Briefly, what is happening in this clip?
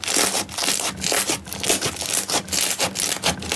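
Hands squeezing and pressing slime, including a bead-filled floam: rapid crackling and popping as air pockets burst. It comes in quick runs of clicks.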